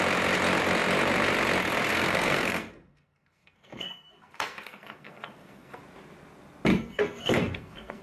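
DeWalt DCH263 cordless rotary hammer drilling into brick with a core bit, running steadily, then winding down and stopping about two and a half seconds in as its battery goes flat. A few short clicks and thumps follow.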